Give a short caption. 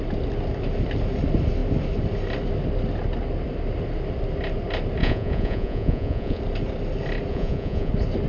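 Sport-fishing boat's engines running with a steady hum under a low, uneven rumble.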